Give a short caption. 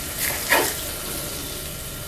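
Beef steak sizzling gently in oil and butter in a grill pan, a steady low frying hiss.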